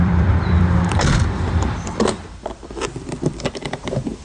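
A van's side door shutting with one heavy thump over a low steady hum. After a cut, a run of light clicks and rattles from hands working the metal hardware of a sewing machine carrying case.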